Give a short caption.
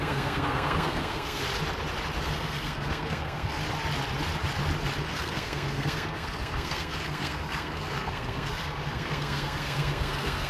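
Komatsu PC200 excavator's diesel engine running with a steady low drone as the machine sits sunk in broken ice and water, under a continuous rushing noise of wind and water.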